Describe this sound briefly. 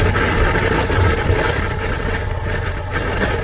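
Motorcycle engine running at a steady cruise, with wind buffeting the helmet-mounted microphone in irregular low gusts.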